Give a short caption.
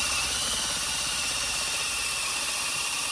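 Cordless drill spinning a wire brush against the engine block, scrubbing old JB Weld off to find bare metal.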